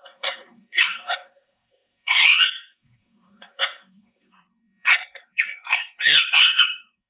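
Indian ringneck parakeet giving a series of short, sharp squawks that slide in pitch, the loudest about two and a half seconds in, then a quick run of squawks between about five and seven seconds.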